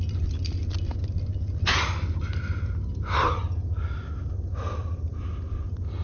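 A rock climber breathing hard with effort on lead: three loud, sharp breaths about a second and a half apart, the first the loudest, over a steady low rumble.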